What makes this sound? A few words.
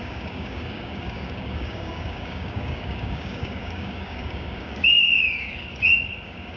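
whistle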